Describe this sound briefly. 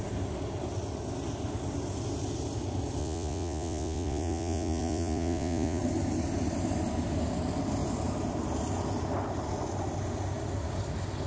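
Loaded Union Pacific freight train of covered hopper cars rolling past on the main line: a steady rumble of steel wheels on rail with clickety-clack over the rail joints and some wheel squeal.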